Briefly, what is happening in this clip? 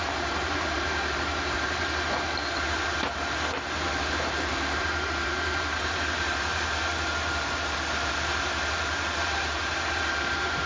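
Small induction heater running steadily while melting bronze in a graphite crucible: an even hum and hiss with faint steady high tones. A few light knocks come and go.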